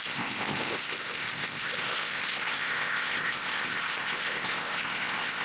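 A roast joint and potatoes sizzling in a foil tray on a portable gas barbecue: a steady hiss with many small crackles and pops of spitting fat.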